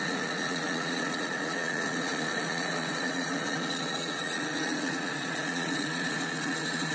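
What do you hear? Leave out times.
Spin-dryer motor of an LG twin-tub washing machine running steadily, spinning the spin tub: a continuous hum with a steady whine over it. It is powered straight through the lid switch to test it, bypassing the faulty spin timer.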